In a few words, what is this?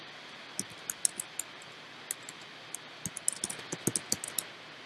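keyboard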